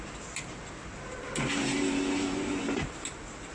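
Electric trike's power window motor running for about a second and a half as the door glass moves, stopping with a sharp click as it reaches the end of its travel. Near the end the motor starts again, driving the glass the other way.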